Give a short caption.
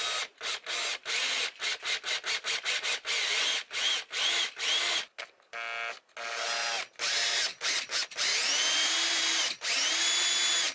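Cordless drill boring new holes into an aluminium motor mount in many short trigger bursts, the motor spinning up and stopping again and again.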